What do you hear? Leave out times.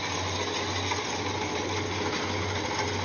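Kubota rice combine harvester's diesel engine and threshing machinery running steadily under load as it cuts lodged rice, a low pulsing engine drone with dense mechanical noise over it.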